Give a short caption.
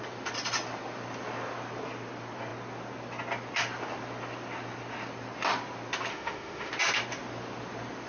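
Irregular metallic clicks and taps of small screws and fingers working against the sheet metal of an IMSAI 8080's front panel, as the screws are coaxed into captive nuts. A few clicks stand out louder, over a faint steady hum.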